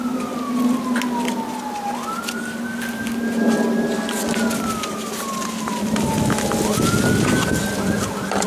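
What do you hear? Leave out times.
Emergency-vehicle siren wailing: each cycle rises quickly, holds.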